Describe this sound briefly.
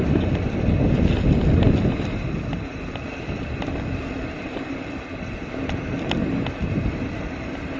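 Wind rushing over the microphone and the tyre noise of a mountain bike rolling down a dirt trail, with scattered knocks and rattles.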